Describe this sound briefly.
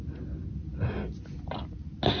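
A person sniffing perfume on the wrist: three long inhales through the nose.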